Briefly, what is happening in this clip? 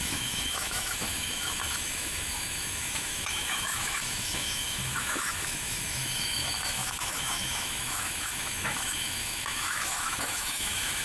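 A kitchen knife cutting an omelette on a steel plate: quiet scraping and a few sharp clicks of the blade against the metal.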